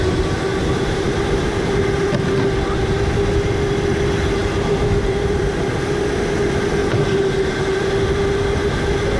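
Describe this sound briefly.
Electric go-kart motor whining at a steady high pitch at racing speed over low road rumble.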